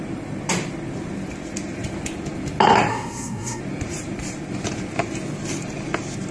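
Hands quietly pressing and folding soft bread dough on a countertop, with a single sharp knock about two and a half seconds in as a plastic measuring jug is set down on the counter, and a few light clicks later.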